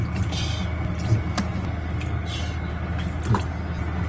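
Soy sauce and then a clear seasoning poured from bottles onto raw chicken pieces in a stainless steel bowl: faint trickling, with a few light clicks of bottle and bowl. A steady low hum runs underneath.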